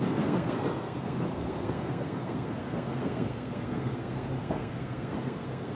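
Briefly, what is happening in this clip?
Korail Class 311000 electric multiple unit running at speed, heard from inside the car.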